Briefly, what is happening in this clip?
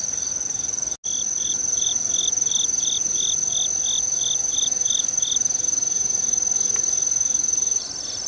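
Chorus of autumn crickets and other singing insects: a steady high continuous trill.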